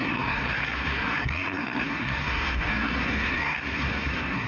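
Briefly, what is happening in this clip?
Motocross dirt bike engine heard up close from the bike itself, revving up and falling back again and again as it rides the track, with irregular low thumps on the microphone.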